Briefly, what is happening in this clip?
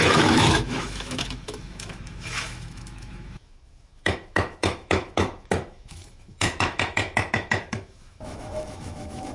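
Steel shovel scraping and tossing loose stone and asphalt millings into a wooden concrete form, in several loud scrapes.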